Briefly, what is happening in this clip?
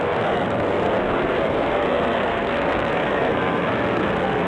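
Loud, steady wind rush on the microphone of a camera riding on a ParkZone Radian Pro RC glider in flight.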